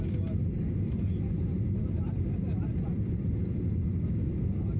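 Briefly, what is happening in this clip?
Steady jet-engine and airflow noise inside an airliner cabin on final approach, a deep, even noise that holds without a break as the plane comes down to the runway.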